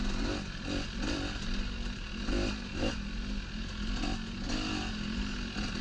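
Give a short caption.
Dirt bike engine running with the throttle opening and closing as it is ridden along a trail, with knocks and rattles from the bike over rough ground.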